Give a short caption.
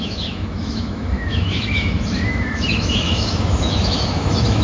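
Small birds chirping.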